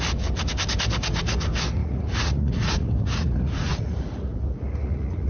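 A cloth rag rubbed back and forth along a steel knife blade, wiping corrosion residue off the H1 blade after a saltwater test. It starts as a quick run of strokes, then slows to a few separate wipes, and stops a little after three and a half seconds in.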